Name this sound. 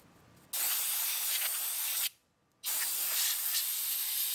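spray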